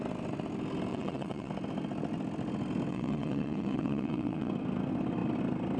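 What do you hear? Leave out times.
Several small two-stroke moped engines running close by, a steady engine drone with some of them revving up and down now and then.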